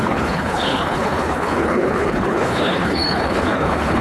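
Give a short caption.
Steady outdoor background noise with a few faint, high bird chirps.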